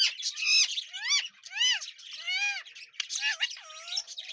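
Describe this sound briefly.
Rose-ringed parakeet calling.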